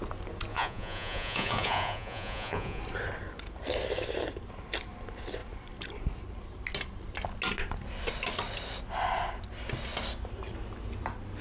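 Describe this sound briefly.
Close-miked chewing of instant noodles, with many short sharp clicks and a few brief noisy sounds scattered through.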